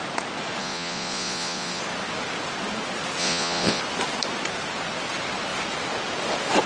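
Hands handling and stitching a leather pouch: soft rustling of the leather with a few small sharp clicks, the sharpest about halfway through, over a steady hiss.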